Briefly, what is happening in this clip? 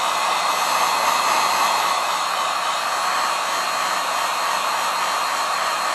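Electric heat gun running steadily on its low setting, an even rush of blown air, aimed at iron-on plastic covering to heat and shrink out its wrinkles.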